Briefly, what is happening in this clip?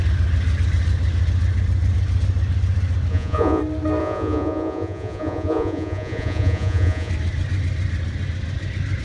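Amtrak Pennsylvanian's diesel locomotive pulling a passenger train out of the station beneath, with a steady low engine rumble and the clatter of wheels on rail.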